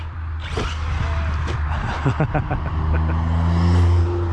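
A car driving slowly past, its engine note steady and growing louder until near the end.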